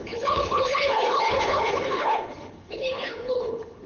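Children shouting and calling out together during a ball game, with a couple of short knocks.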